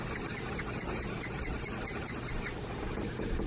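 Felt-tip furniture touch-up marker rubbed over a wooden chair arm: faint, quick, repeated scratchy strokes that turn into sharper ticks in the last second.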